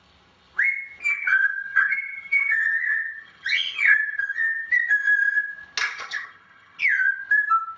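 Timneh African grey parrot whistling: three phrases of short, clear notes that step up and down in pitch, each note starting with a sharp click, the last phrase dropping low and then rising again.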